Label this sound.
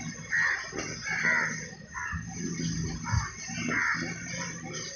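animal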